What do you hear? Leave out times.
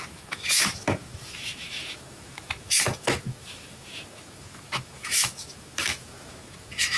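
Tarot cards being handled.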